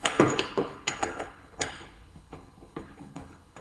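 Green plastic threaded pipe sleeve being screwed onto the threaded end of a stainless steel magnetic water treatment tube: scattered light clicks and knocks of plastic on metal, most in the first two seconds and one more near the end.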